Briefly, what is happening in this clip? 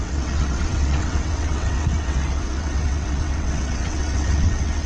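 A vehicle engine idling, a steady low rumble, with a few faint knocks.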